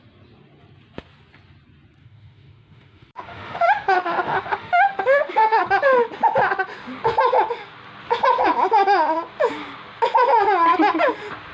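A toddler laughing in repeated high-pitched belly-laugh bursts, starting suddenly about three seconds in; before that only a faint room hum and a single click.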